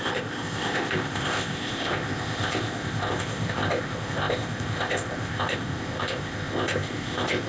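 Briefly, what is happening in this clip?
Belt-driven shaker for liquid culture media running.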